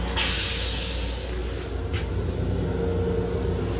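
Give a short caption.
Railcar toilet flushing.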